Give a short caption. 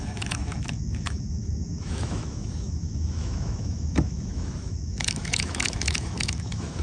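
Steady high-pitched insect chorus, with scattered light clicks and knocks.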